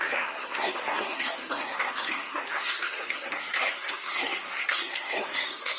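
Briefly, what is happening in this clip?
Continuous scratchy rustling and crackling inside an American kestrel nest box lined with wood shavings, as the kestrels shift about on the shavings.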